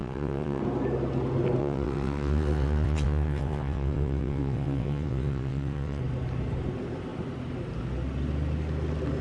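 Mercedes-Benz R300's V6 engine idling steadily, a low even hum that swells and fades slightly, with a few brief clicks.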